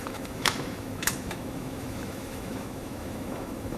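Two sharp clicks about half a second apart, with a few fainter ticks, over a low steady hum.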